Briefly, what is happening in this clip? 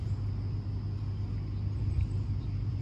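A steady low hum with a faint background hiss, and no speech.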